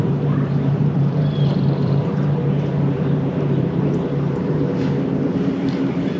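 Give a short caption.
Steady low hum of a bass boat's bow-mounted electric trolling motor, with a few faint short bird chirps.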